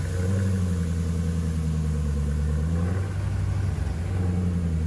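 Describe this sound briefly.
Koenigsegg Agera RS's twin-turbo V8 idling, its revs swinging down and back up several times.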